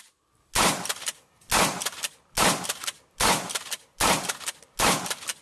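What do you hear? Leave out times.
Kel-Tec KSG pump-action shotgun fired in rapid succession.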